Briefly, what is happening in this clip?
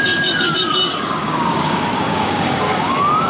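Emergency vehicle siren sounding a slow wail, over street traffic. Its pitch rises, holds briefly at the top.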